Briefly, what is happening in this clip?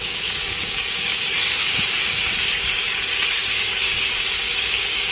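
Clams in their shells sizzling and steaming on a hot pan, a steady hiss.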